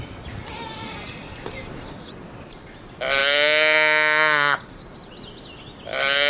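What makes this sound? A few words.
calf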